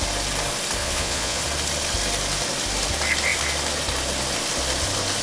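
Chunks of block bacon sizzling in olive oil in a frying pan, a steady hiss.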